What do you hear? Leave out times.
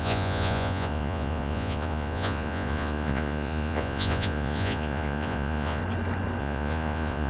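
Box cutter slitting and scraping packing tape on a cardboard box, with scattered scrapes and crackles of the cardboard being handled.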